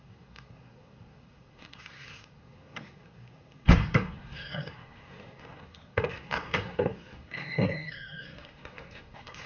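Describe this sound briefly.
A string of household handling sounds: thunks and knocks of objects being moved and set down on hard surfaces.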